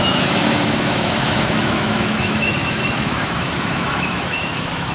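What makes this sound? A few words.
road traffic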